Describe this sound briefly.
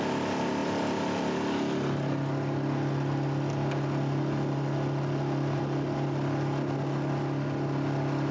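Tohatsu 5 hp four-stroke outboard motor running steadily at cruising throttle, pushing a small aluminum boat.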